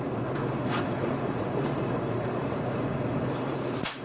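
Steady low hum and hiss of room tone, with a few faint clicks in the first two seconds.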